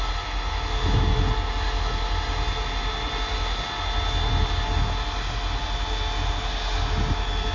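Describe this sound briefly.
SRT QSY-class diesel-electric locomotive running close by: a steady engine drone with a whine held on a few steady pitches.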